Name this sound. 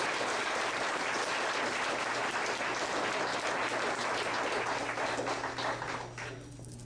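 audience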